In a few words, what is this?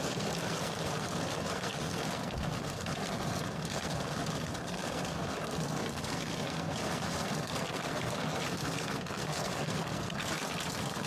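rain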